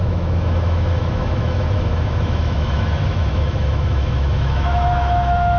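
Cessna 182's piston engine and propeller running steadily at high power during the takeoff roll, heard inside the cabin. About four and a half seconds in, a steady high-pitched tone joins the engine.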